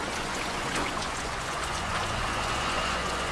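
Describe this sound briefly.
Water splashing around a float-lined seine net being hauled through shallow river water, with many small splashes from fish thrashing at the surface inside the net.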